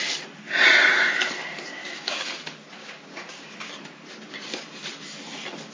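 Paper and card stock being handled and pressed into place: faint rustling and light taps, with a louder brief rustle about a second in.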